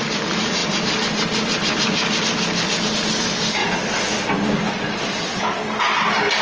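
A wooden stick stirring broth in a large hammered-aluminium stockpot, scraping and swishing in quick, even strokes. A few louder knocks and swishes come near the end, over a steady low hum.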